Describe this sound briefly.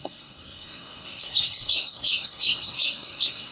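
A flock of whistling ducks calling.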